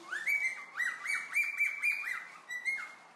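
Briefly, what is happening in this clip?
Pet parrot whistling in five bursts of quick repeated notes, each note sliding up to the same high pitch.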